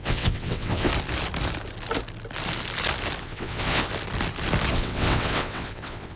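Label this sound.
plastic bag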